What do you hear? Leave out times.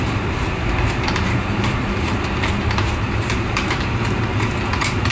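Wooden pepper mill grinding white peppercorns: a run of irregular dry clicks and crunches, over a steady low hum.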